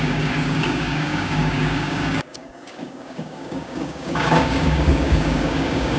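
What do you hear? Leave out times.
Whirlpool FreshCare+ front-loading washing machine running mid-cycle, with a steady motor and drum hum.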